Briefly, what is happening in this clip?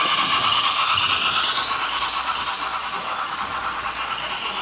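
Model freight train rolling past.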